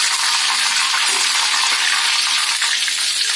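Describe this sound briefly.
Red chilies deep-frying in hot oil in a wok: a steady sizzle, with the chilies stirred in the oil.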